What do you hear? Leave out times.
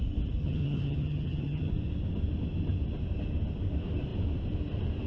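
Freight cars of a long mixed freight train rolling past: a steady low rumble of steel wheels on rail. Thin high-pitched wheel squeals ride over it.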